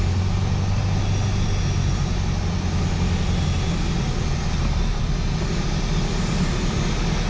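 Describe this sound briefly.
Cockpit noise of a Piper Warrior landing: its four-cylinder Lycoming engine and propeller running at low power, with rushing air, steady and loud throughout.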